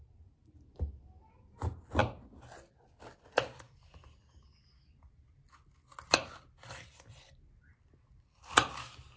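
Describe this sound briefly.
Food-preparation handling sounds: a knife cutting a yellow bell pepper on a wooden chopping board, with scattered sharp knocks and clicks of kitchenware being handled.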